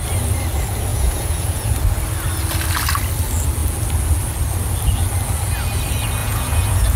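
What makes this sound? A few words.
ambience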